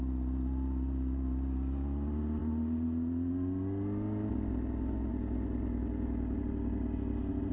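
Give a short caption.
Yamaha R6 inline-four engine through an SC Project aftermarket exhaust, riding.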